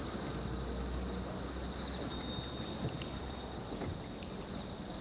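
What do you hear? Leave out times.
Crickets chirring in a steady, unbroken high-pitched night chorus.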